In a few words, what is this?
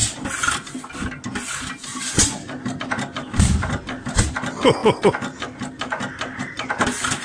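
stationary engine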